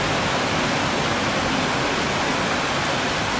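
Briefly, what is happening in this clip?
Heavy summer rain falling in a steady downpour, an even hiss.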